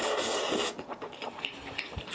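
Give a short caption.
Close-miked eating of sesame-sauce malatang noodles.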